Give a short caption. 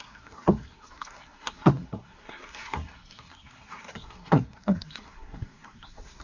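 Kayak paddling: the blades of a double-bladed paddle dip and splash on each stroke.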